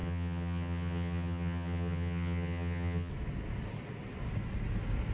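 Road and engine noise inside the cabin of a Tata Vista diesel hatchback on the move: a steady low rumble with an even hiss over it.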